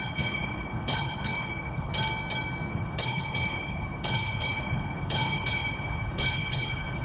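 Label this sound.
crossing bell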